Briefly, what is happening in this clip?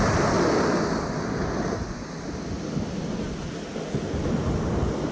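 Ocean waves breaking and washing up a sandy beach, with wind buffeting the microphone as a low rumble.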